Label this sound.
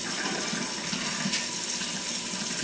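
kitchen faucet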